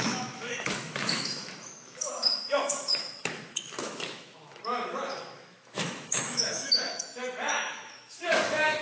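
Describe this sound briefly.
A basketball bouncing and being dribbled on a wooden gym floor, with sharp thuds throughout and brief high squeaks of sneakers on the hardwood. Players' voices call out at several points.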